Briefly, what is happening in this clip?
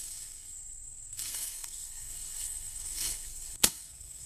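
Curved machete blade swishing and rustling through tall grass and roselle stalks.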